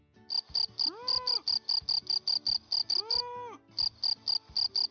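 Insect chirping: a loud cricket-like run of rapid, even, high-pitched pulses, about six a second, broken by a short pause, with two drawn-out calls that rise, hold and fall about a second and three seconds in.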